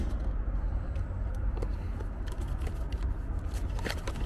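A few light clicks and rustles from a small cardboard parts box being handled, most of them near the end, over a steady low rumble.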